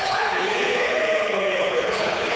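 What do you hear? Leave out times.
A basketball bouncing on a hardwood gym floor during play, with players' voices calling out across the court, all echoing in a large hall.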